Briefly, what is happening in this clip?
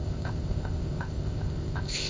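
Inside a moving car's cabin: steady low engine and road hum.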